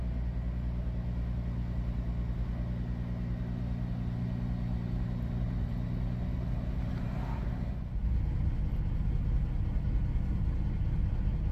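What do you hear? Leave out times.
Diesel engine of a Kenworth W900 semi truck running steadily, a deep drone heard from the truck.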